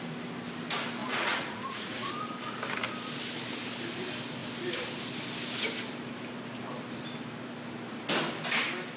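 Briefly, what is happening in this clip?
Steady hiss and low hum of room noise, with faint voices in the background and a few short knocks.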